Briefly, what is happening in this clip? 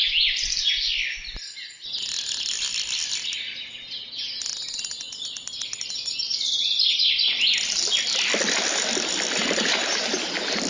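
Several songbirds chirping and singing together, with rapid trills.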